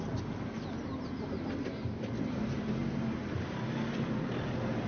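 Outdoor road ambience: a motor vehicle's engine running, with a bird chirping a quick series of short falling notes about a second in.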